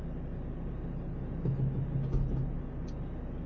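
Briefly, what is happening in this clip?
Campervan engine idling steadily, heard from inside the cab.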